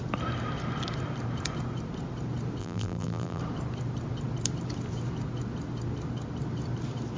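A few faint, sharp metallic clicks as a brass lock cylinder and a flat metal tool are handled in the fingers, over a steady low hum and a faint regular ticking.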